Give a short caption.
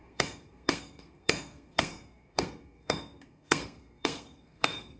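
Hand hammer striking a white-hot folded steel billet on an anvil, setting an accordion forge weld.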